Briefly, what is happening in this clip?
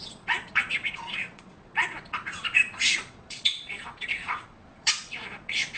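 Budgerigar chattering: quick runs of short chirps, warbles and squawks, broken by brief pauses.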